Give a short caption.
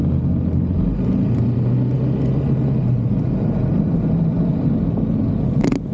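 Yamaha XMAX scooter engine running steadily at cruising speed, heard from the rider's seat behind the windscreen, with road and wind noise.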